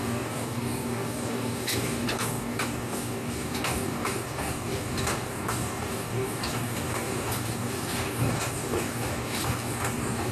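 Semi-automatic ice cream cone crimping machine running with a steady hum, with sharp metallic clicks and clacks at irregular intervals.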